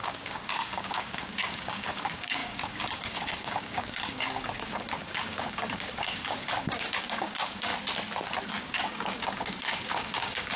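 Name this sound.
horse hooves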